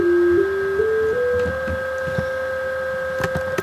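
Pure sine-wave tone from a Max/MSP cycle~ oscillator, played note by note from a MIDI keyboard. It steps up a scale, then holds on C (about 523 Hz) for about two seconds and cuts off just before the end.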